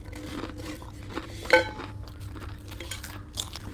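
A person chewing a crunchy snack close to the microphone, with scattered small crunches and a few short, sharp clicks.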